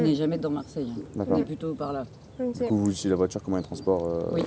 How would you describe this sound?
Speech > Conversation / Crowd
couple-de-touriste Zetcg0T6
2 people talking with us